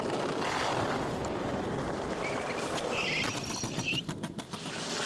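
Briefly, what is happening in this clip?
Skateboard wheels rolling over pavement with a steady grinding rumble. Sharp clacks are heard here and there as the board is popped and lands.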